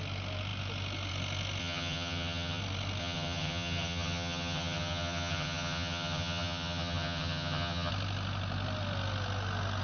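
RC transmitter's audio variometer giving a faint tone that wanders slowly up and down in pitch as the glider's climb or sink rate changes. A steady low hum and hiss run underneath.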